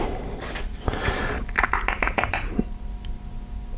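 Hands picking up and handling a metal tobacco tin: a quick run of light clicks and taps about two seconds in, otherwise quiet.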